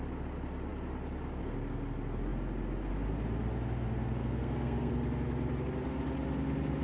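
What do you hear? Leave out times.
Renault Premium diesel truck engine idling.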